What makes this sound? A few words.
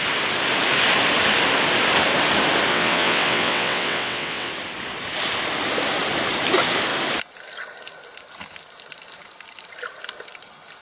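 surf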